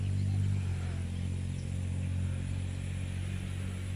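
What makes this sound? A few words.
vehicle engine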